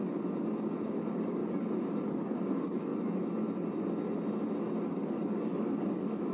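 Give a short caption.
Steady cabin noise inside an Airbus A320-family jet airliner in flight: an even rush of engine and airflow noise with a faint steady hum, unchanging throughout.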